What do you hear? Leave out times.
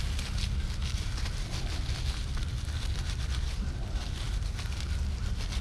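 Dry cedar and birch bark being rubbed and pulled apart between the hands into a tinder nest: a steady crinkly rustling and tearing of the fibres.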